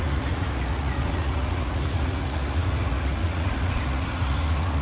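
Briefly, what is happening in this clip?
Steady low rumble of a passenger train hauled by a Hitachi diesel-electric locomotive, rolling slowly away into the station.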